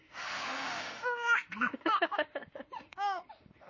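Young infant laughing in a string of short, high giggles, after a breathy whoosh of about a second near the start.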